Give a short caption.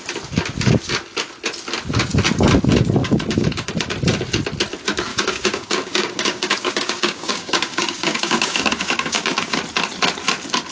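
Several lambs sucking milk from the rubber teats of a multi-teat bucket feeder: a fast, continuous patter of sucking and smacking clicks.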